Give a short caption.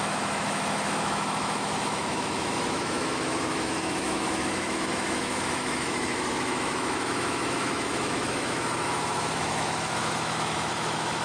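Large stationary diesel engine of a fire-water pump set, running steadily at a constant speed.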